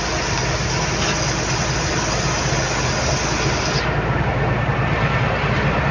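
Truck engine running steadily at highway cruising speed with tyre and road noise, heard from inside the cab. There is a short click right at the start, and the higher hiss drops away abruptly about four seconds in.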